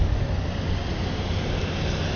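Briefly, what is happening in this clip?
Wind rumbling on an action-camera microphone over outdoor street noise.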